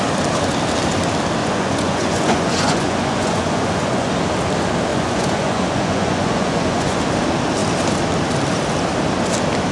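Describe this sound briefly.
Steady rush of water running over the river shoals.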